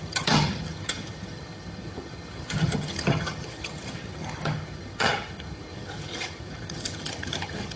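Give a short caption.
Manual tray sealer's lid and handle clunking and clicking as the lid is brought down, pressed shut over a plastic tray and lifted open again: a handful of sharp knocks.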